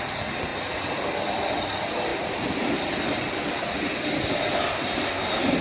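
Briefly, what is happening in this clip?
A 40-year-old N-scale model train running on its track.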